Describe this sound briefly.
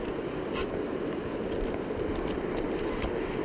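Steady rushing of a fast river running over a rapid.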